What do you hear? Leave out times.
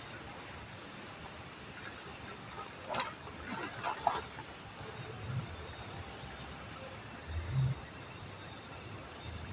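Night-time insect chorus, crickets among them: several overlapping steady high-pitched trills, one of them pulsing rapidly, that carry on without a break.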